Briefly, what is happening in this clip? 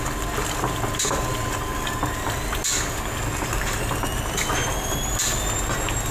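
Chili paste frying in oil in a wok, bubbling softly as it is stirred with a wooden spatula, with three sharp clicks spread through.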